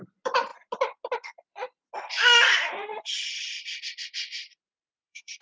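An infant makes a loud, high-pitched squeal about two seconds in, then a quick run of breathy giggling pulses lasting about a second and a half. A few short, softer sounds come before it, and a few more faint pulses near the end.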